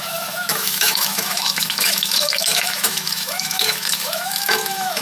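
Bottle-gourd and gram-flour kofta balls sizzling and crackling as they deep-fry in hot oil in an iron kadhai, with a steel slotted spoon stirring and turning them in the oil.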